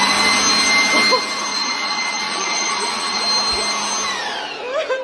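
Handheld leaf blower running at full speed with a steady high whine, then switched off about four seconds in and winding down. Voices come in near the end.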